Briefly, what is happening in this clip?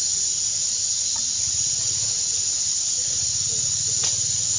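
Steady high-pitched insect drone, like a cicada chorus in the forest canopy, with a low rumble underneath.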